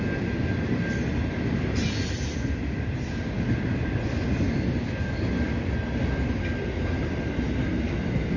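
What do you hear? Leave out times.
Long intermodal freight train of container wagons passing close by at speed: a steady heavy rumble and clatter of wheels on the rails, with a thin wheel squeal coming and going.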